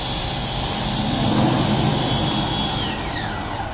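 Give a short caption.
A small electric motor, like a power tool's, whining steadily at a high pitch.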